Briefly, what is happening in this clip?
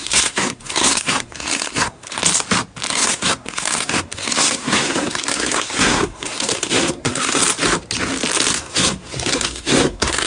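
Floam (foam-bead) slime being kneaded and squeezed by hand, giving a dense, irregular run of crackling, crunching clicks.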